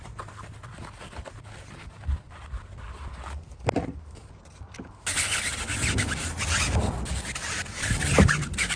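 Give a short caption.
Bristle wheel brush rubbing and scrubbing over a foamed alloy wheel and tire in two short spells.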